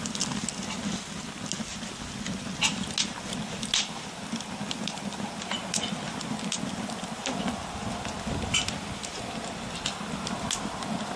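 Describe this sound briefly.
Wood campfire crackling in a fire pit, with irregular sharp pops.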